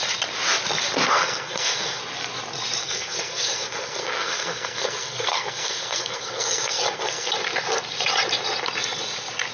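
Young boxer puppies nursing from their mother, with small suckling and smacking clicks and bedding rustling as they shift. A louder sharp sound comes about a second in.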